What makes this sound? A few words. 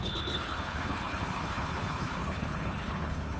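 vehicle engine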